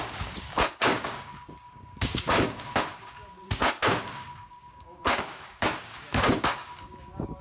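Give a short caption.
Loud shots from a 7.5-inch AR-15 pistol chambered in 7.62x39 and fitted with a muzzle brake.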